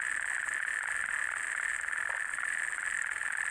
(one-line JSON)
{"title": "Utena, Lithuania, lake underwater", "date": "2018-07-22 18:30:00", "description": "underwater listening in city's lake", "latitude": "55.51", "longitude": "25.60", "altitude": "105", "timezone": "Europe/Vilnius"}